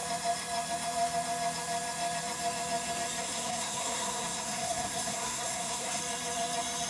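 Tormach PCNC 1100 mill's 4-inch side milling cutter slotting aluminium under coolant: a steady cutting noise with a high, unchanging whine.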